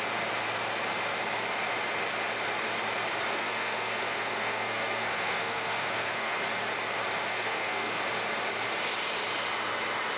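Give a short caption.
Single-engine Cessna floatplane heard from inside the cockpit in flight on the landing approach: the engine and propeller run steadily under a constant hiss of rushing air.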